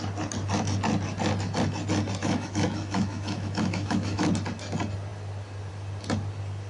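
A small metal blade scraping against the taut warp threads of an upright rug loom in quick repeated strokes, about four or five a second, stopping about four and a half seconds in. One sharp click follows later, over a steady low hum.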